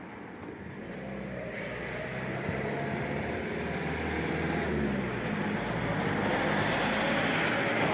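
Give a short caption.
A motor vehicle passing close by.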